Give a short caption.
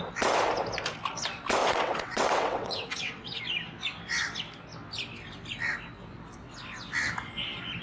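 Birds chirping and calling repeatedly.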